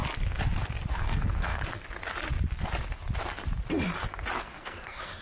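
Footsteps on gravel, a person walking with a low rumble beneath the steps, the steps thinning out in the last couple of seconds.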